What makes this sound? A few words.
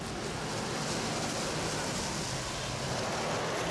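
car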